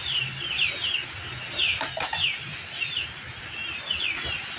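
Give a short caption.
Hands kneading and turning damp rice bran in a plastic tub, a soft rustling, while birds chirp in quick short runs.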